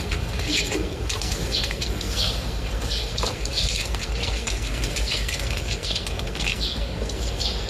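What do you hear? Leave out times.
Cats crunching dry kibble and eating from small bowls: a run of quick, irregular crisp crunches and clicks over a low outdoor rumble.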